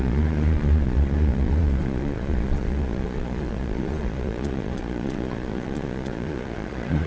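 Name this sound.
car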